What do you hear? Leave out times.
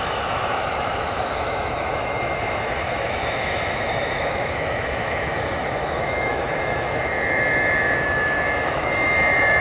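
Tupolev Tu-154M airliner on final approach with its three rear-mounted Soloviev D-30KU-154 turbofans: a steady jet rush with a whining tone that grows louder as the aircraft nears and wavers in pitch.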